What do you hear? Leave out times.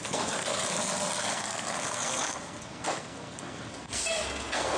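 Skateboard wheels rolling hard over concrete, a loud steady rumble broken by a few sharp clacks of the board.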